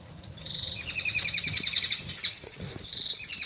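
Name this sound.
bird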